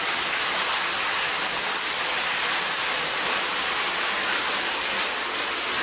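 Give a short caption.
Water gushing steadily from a pump's discharge hose into a partly filled tank, splashing as it lands on the water.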